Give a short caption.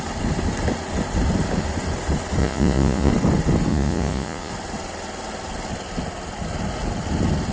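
Motorcycle engine running while riding, with wind rumbling on the microphone.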